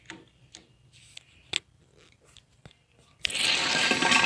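Small die-cast toy car rolling down an orange plastic toy race track, a steady rattling roll lasting about a second near the end, after a few light clicks of handling.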